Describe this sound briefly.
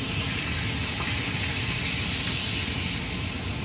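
Pork belly sizzling as it fries in its own fat in a stainless steel Saladmaster pan, the hiss swelling and easing in waves, over the steady drone of a kitchen range hood fan.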